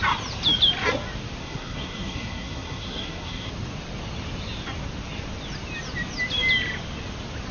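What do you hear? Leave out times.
Scattered high, bird-like chirps and short whistled calls over a faint outdoor background, with a few longer, steadier whistles.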